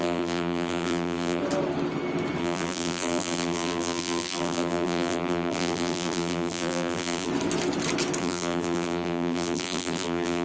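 Thin plastic packaging and a flexible magnetic paper-doll sheet crinkling and crackling as they are handled. The crackles come in scattered spells: the sharpest is about four and a half seconds in and another cluster comes near the end. A steady low hum runs underneath.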